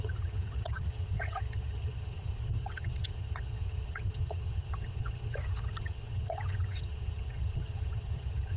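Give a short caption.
Muffled underwater noise heard through a submerged camera's housing: a steady low rumble.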